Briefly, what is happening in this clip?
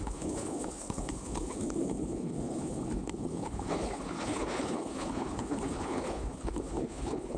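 Steady rushing noise of a snowboard run: the board sliding and scraping over packed snow, with wind rushing on the helmet-mounted camera's microphone.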